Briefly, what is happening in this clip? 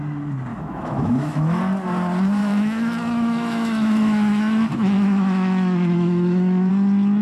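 Rally cars on a gravel stage, engines revving hard and dropping back through gear changes as they pass, one of them a Volvo 940 saloon sliding through a corner. The sound jumps abruptly several times between separate passes.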